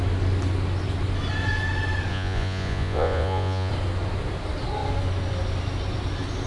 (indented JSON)
{
  "title": "水上巷, 南投縣埔里鎮桃米里 - in the morning",
  "date": "2016-03-24 06:25:00",
  "description": "in the morning, Chicken sounds, Chirp",
  "latitude": "23.94",
  "longitude": "120.92",
  "altitude": "494",
  "timezone": "Asia/Taipei"
}